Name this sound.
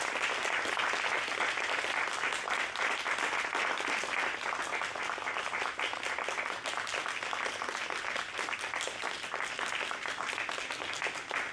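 applause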